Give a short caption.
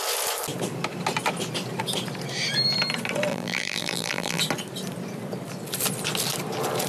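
Cloth and a pad rubbing and scrubbing over a monitor's plastic bezel and metal back plate, a dense scraping that runs for most of the first two thirds. After a sudden change, scattered light clicks and crinkling of plastic protective film being peeled off an LCD panel.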